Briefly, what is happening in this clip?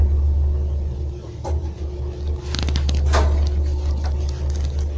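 Passenger lift car travelling.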